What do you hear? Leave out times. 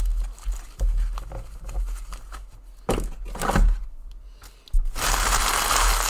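Trading cards being handled on a table, with scattered short clicks and rustles.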